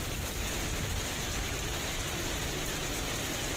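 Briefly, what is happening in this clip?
Heavy rain pouring down steadily onto a waterlogged terrace and puddles, an even hiss of a downpour.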